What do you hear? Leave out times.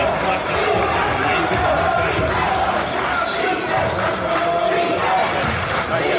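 A basketball being dribbled on a hardwood gym floor during play, with repeated bounces over the continuous murmur and calls of a crowd in the bleachers.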